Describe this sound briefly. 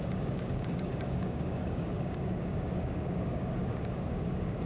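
Steady low rumble of a turntable rotating with the in-steam Norfolk & Western J-class 4-8-4 steam locomotive #611 on it.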